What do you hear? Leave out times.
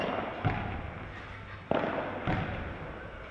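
Padel rally in a large echoing hall: repeated sharp hits of the ball off solid padel rackets.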